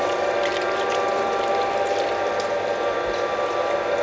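A machine running steadily, a hum of several held tones with a fine rattling texture, starting abruptly at a cut.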